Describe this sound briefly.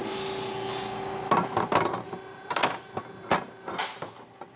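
Bent sheet-steel parts clanking as they are handled and set down on a steel worktable.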